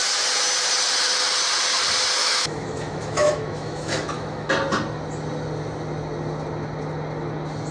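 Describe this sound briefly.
A power tool grinding metal.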